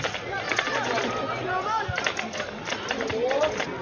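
Several voices of players and spectators talking and calling out in the open air, scattered and overlapping, with a few sharp knocks in between.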